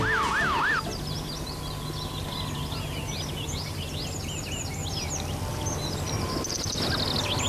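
Fire engine siren wailing, rising and falling quickly, cutting off about half a second in. Birds then chirp and twitter in a quiet countryside setting, with a few short bursts of insect chirping near the end.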